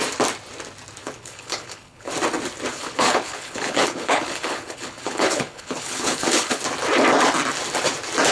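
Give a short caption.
Clear plastic packing wrap being handled, crumpled and pulled apart by hand, making irregular bursts of crinkling and crackling with short pauses.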